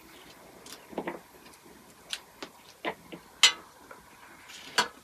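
Irregular light clicks and taps of a kitchen knife cutting a mango over a plastic bowl, about seven in all, the sharpest about three and a half seconds in.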